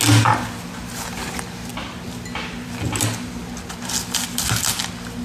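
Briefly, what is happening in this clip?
Scattered soft knocks, taps and rustles of bunches of green onions and coriander being handled and moved about on a wooden cutting board, a few with a dull thud and a couple of sharper clicks.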